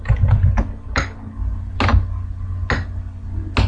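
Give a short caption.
Keystrokes and clicks on a computer keyboard and mouse: about ten sharp, irregularly spaced clicks, over a faint steady hum.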